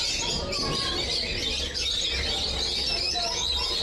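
Many birds chirping at once in a dense, unbroken chorus.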